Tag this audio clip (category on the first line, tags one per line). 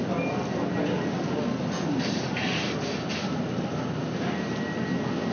Soundscapes > Indoors
ambience
people
airport
gate